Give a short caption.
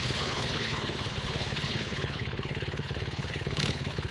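Off-road enduro motorcycle engine running under load on a steep climb.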